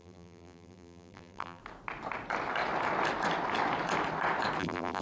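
Audience clapping: after a short lull, a few scattered claps come in about one and a half seconds in and quickly build into steady applause.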